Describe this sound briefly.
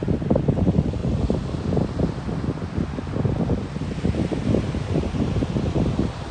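Sea wind gusting against the microphone over small waves washing onto a beach.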